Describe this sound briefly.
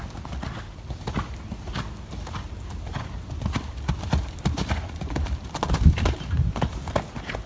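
Hoofbeats of a horse shod with steel shoes, going over a sand arena.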